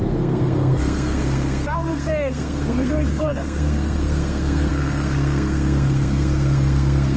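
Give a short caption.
Quad bike (ATV) engine running under way.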